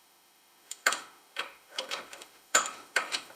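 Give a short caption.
Metal hand tools and small-engine parts clicking and clinking during reassembly, with a socket wrench working bolts.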